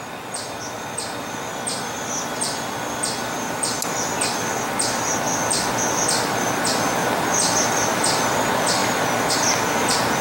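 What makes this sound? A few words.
chirping animal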